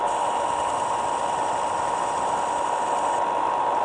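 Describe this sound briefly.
Electric bench belt sander with a 4 x 36 inch 80-grit belt running with a steady hum, as a tungsten electrode is ground to a point against the belt in three stretches with short pauses.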